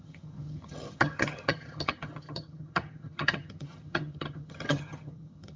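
Irregular clicks, taps and rattles of small metal hardware being handled: a mirror clamp and its screw fitted by hand around a roll bar. A steady low hum runs underneath.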